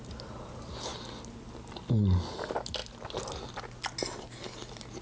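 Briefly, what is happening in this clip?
A man blowing on a forkful of hot lasagna.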